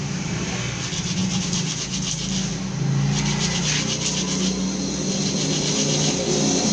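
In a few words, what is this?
sandpaper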